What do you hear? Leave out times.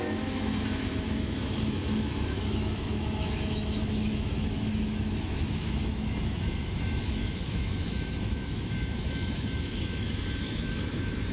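Freight-train locomotive horn sounding a chord in a crossing pattern.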